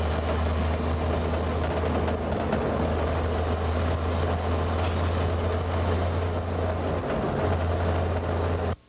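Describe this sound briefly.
A vehicle driving at a steady speed: an even engine drone with a constant low hum under road and wind noise.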